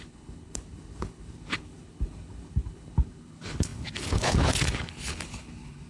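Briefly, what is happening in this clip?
Handling noise of a stainless steel bowl and plate: scattered light clicks and knocks.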